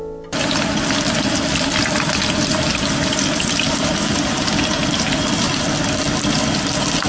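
Thin cuts of beef sizzling in oil in a frying pan on a Coleman camp stove: a steady sizzle with scattered small pops and crackles, and one sharp pop near the end.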